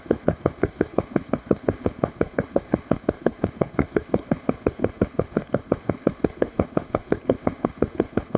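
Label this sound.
pulsed tone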